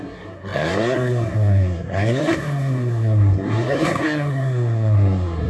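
Car engine revving, its pitch climbing and falling back several times as the throttle is blipped and released.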